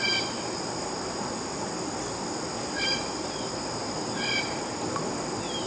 osprey chirps squawks cries
Osprey in the city, chirps, squawks cries. Crickets and city BG with airplane and traffic in far distance.